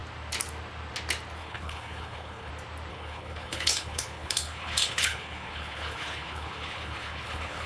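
Hand ratchet clicking and metal tools clinking on the fuel rail's hold-down bolts as they are tightened, a few sharp clicks scattered through with a quick cluster in the middle. Under it, a low hum pulses about five times a second.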